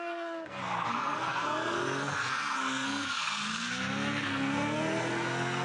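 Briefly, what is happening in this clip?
Car engines revving hard, the pitch climbing and dropping again and again as the throttle is worked through drifts, with tyres squealing on the tarmac.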